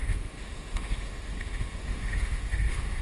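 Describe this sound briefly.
Low rumble of wind on the microphone, with faint higher-pitched sounds coming and going.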